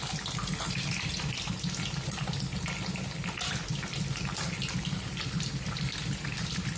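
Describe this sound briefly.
Eggs and scallions frying in hot oil in a wok: a steady sizzle with crackling pops and a few sharp clicks.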